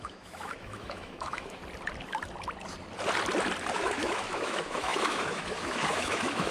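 Shallow water splashing and sloshing as a hooked orange-spotted trevally is drawn through the wash onto the sand. Faint ticks at first, then steady splashing from about three seconds in, with a louder splash near the end.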